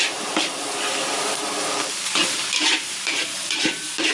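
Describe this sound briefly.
Metal spatula scraping and turning fried rice in a steel wok, sharp scrapes and clanks coming thick and fast over a steady sizzle of frying.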